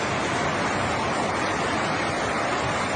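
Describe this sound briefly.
Heavy storm downpour of rain and hail, a steady rushing noise.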